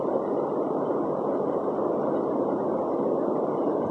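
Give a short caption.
Steady, dull rushing noise at an even level, with no distinct events.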